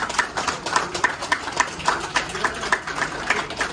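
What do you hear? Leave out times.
A small group of people clapping, the individual claps distinct and overlapping in a steady patter.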